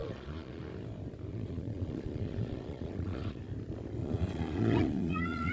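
Dirt bike engines running out on the track, a steady drone, with one engine rising and falling in pitch about four and a half seconds in.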